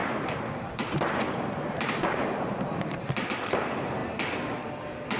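Paintball markers firing in irregular sharp pops and short strings, several a second at times, over a steady din that hangs in the indoor hall.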